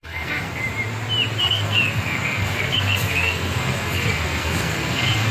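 Mountain stream rushing steadily, with birds chirping short rising and falling calls over it.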